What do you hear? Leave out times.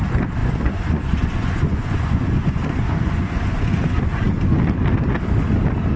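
Wind rushing over the phone's microphone with the road noise of a car driving at speed on a highway, a steady, loud rumble with no letup.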